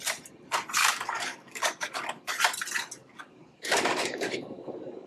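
Metal kitchen tongs clicking and clattering as seared chicken thighs are picked up: a quick run of sharp clicks, then a longer scraping clatter about three and a half seconds in.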